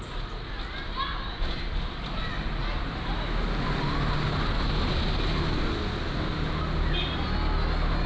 椰油村, Koto island - Small tribes
Small tribes, Traffic Sound, Yang calls
Taitung County, Taiwan, 28 October 2014